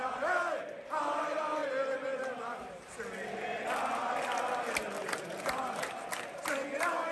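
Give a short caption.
Football crowd chanting in unison.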